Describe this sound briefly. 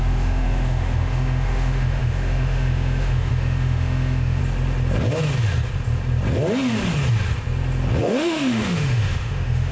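2020 Yamaha YZF-R6's inline-four engine idling steadily.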